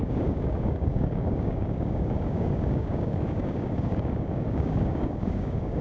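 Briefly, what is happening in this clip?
Loud wind buffeting on the microphone from fast travel down a road: a steady low rush.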